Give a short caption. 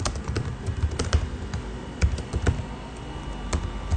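Computer keyboard being typed on: a run of irregular keystroke clicks as a line of code is entered.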